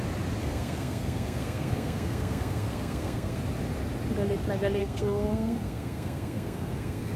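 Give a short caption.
Heavy surf breaking against a concrete breakwater: a steady, loud rush of rough sea.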